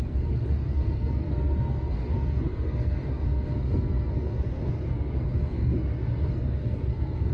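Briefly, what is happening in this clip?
Commuter electric train running, its steady low rumble heard from inside the car.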